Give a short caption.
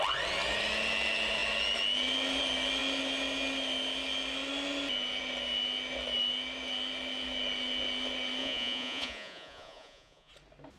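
Electric hand mixer creaming butter in a glass bowl. A few clicks come first.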